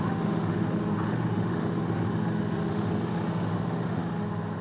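Fishing boat's diesel engine running steadily with a low, even hum.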